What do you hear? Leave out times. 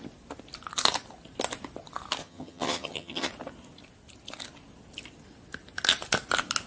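Close-miked biting into ice cream bars with hard chocolate coatings.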